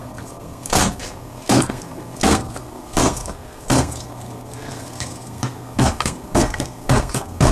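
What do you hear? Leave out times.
A dildo being beaten against a heavy-duty cardboard box to break it open.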